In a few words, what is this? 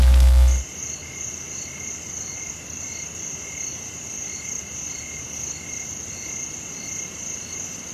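cricket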